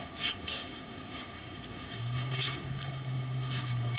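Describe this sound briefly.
The red plastic cutterhead guard of a 6-inch jointer being handled and worked down onto its spring-loaded post: faint rubs and light clicks.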